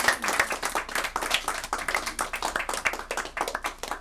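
A small group of people clapping their hands in applause, dense and steady, dying down near the end.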